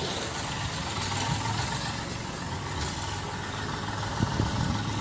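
A tractor's diesel engine idling, with a steady low hum.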